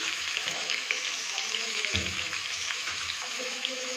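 Sliced onions sizzling and crackling in hot oil in an aluminium kadai as they are added for frying, with a dull knock about two seconds in.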